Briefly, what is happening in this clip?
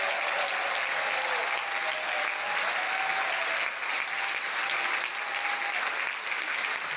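Concert-hall applause: many people clapping steadily after a performance.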